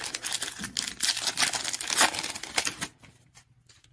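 Plastic trading card pack wrapper crinkling and tearing as it is ripped open by hand, a dense run of crackles that stops about three seconds in.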